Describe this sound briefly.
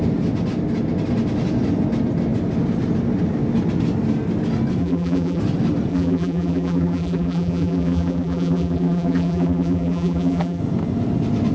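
Steady cabin noise of an Airbus A330 airliner on approach: a loud, even rumble of engines and airflow heard inside the cabin.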